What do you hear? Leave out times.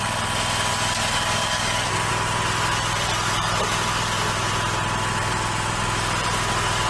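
Scag Tiger Cat zero-turn mower engine running steadily.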